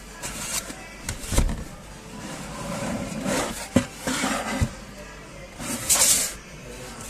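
Cardboard box being opened by hand: its lid lifted off and the box moved about, with cardboard sliding and scraping against cardboard and several soft knocks as it is set down on the table.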